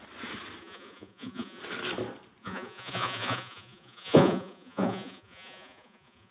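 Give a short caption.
Bubble wrap and a cardboard shipping box rustling and crinkling as a packed box is pulled out and unwrapped by hand.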